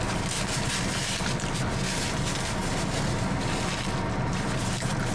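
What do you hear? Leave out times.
Close-miked chewing of a mouthful of food, with scattered short crunchy crackles, over a steady low hum.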